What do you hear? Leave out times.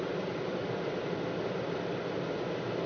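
Frigidaire 12,000 BTU window air conditioner running with its compressor just started.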